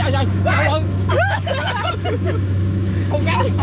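A combine harvester's engine running with a steady low hum, under several men's excited voices calling out.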